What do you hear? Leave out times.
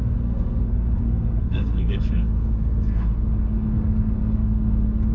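BMW M2 Competition's twin-turbo straight-six heard from inside the cabin while driving: a steady engine drone over deep road rumble.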